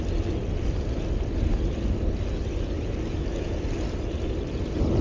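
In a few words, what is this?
wind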